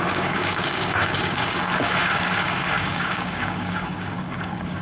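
Wet onion and ginger-garlic paste sizzling as it hits hot oil in a kadhai and is stirred with a wooden spatula, with a couple of light knocks against the pan. The sizzle is strongest at first and eases off as the paste cools the oil.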